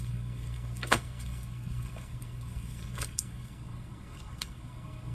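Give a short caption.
Wet cast net being handled and pulled through the mesh in a wooden canoe. A few sharp knocks against the boat.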